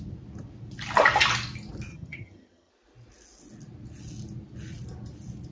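Single-edge safety razor strokes scraping through lathered stubble: one short, louder scratchy stroke about a second in, then only faint brief scrapes.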